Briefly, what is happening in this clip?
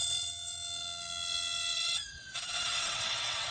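Frog's distress scream.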